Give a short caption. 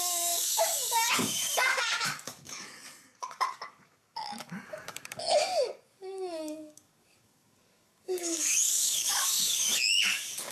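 Small electric motors spinning the twin rotors of a flying Minion toy helicopter.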